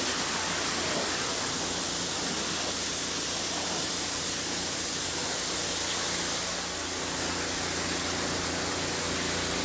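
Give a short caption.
High-pressure water from a pressure washer's four-tip water broom blasting across concrete.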